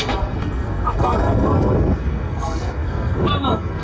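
Kids' voices exclaiming and talking in bursts over a steady low rumble.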